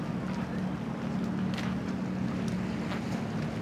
church bells between tiny streets